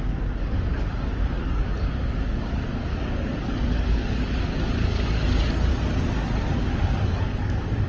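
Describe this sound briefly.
Road traffic.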